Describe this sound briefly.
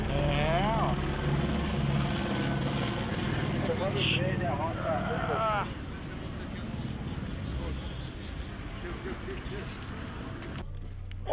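Steady low rumble of police vehicle engines.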